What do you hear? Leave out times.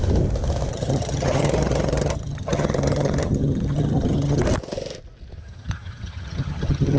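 Loud, low wind and movement noise on a body-worn action camera as the wearer moves across the field.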